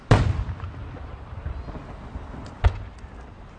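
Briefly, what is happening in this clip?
Two aerial firework shells bursting.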